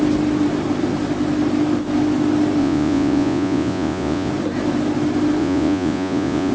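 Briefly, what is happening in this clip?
A steady hum with an even hiss, one unchanging tone: constant room or machine noise.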